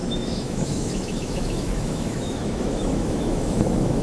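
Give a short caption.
Outdoor ambience.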